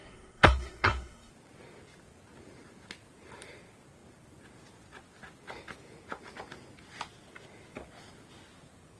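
Two sharp knocks a fraction of a second apart about half a second in, then a series of light clicks and taps from the plastic housing of a cordless SDS drill being handled and pressed together by gloved hands.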